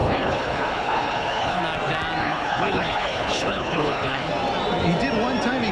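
A man commentating in continuous speech over steady background arena noise.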